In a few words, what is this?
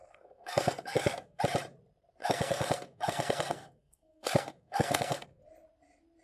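airsoft gun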